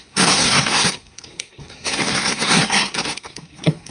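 Plastic packaging of frozen foods crinkling and rustling as the bags are handled and stacked in a freezer, loudest for about a second near the start, with a short knock near the end.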